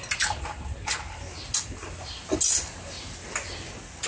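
Lychees being peeled and eaten: scattered wet clicks and squishes of peeled shells and juicy fruit being chewed, the loudest about two and a half seconds in.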